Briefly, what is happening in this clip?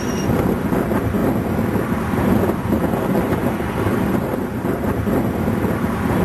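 Wind buffeting the camera microphone: a steady, rumbling low noise that rises and falls without a break.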